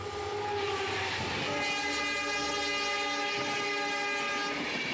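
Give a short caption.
Passenger train passing close by at speed.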